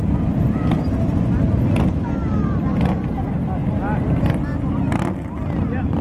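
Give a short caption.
Several large touring and cruiser motorcycles running past in a procession, a steady low engine rumble, with voices from the crowd over it.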